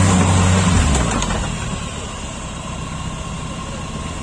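Off-road 4x4's engine revving: its pitch dips and rises again, holds briefly, then fades after about a second and a half to a quieter steady rumble.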